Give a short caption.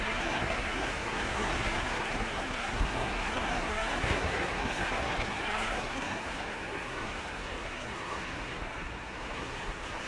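Wind buffeting the microphone with a deep rumble over a steady rush of sea water.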